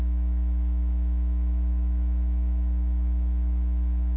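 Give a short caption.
Steady low electrical mains hum, a constant buzz with fainter higher overtones, unchanging throughout.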